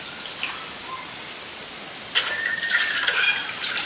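Water poured from a plastic jug splashes into an aluminium bowl as a roasted taro is rinsed by hand. It starts a little past halfway through, after a couple of seconds of faint small sounds.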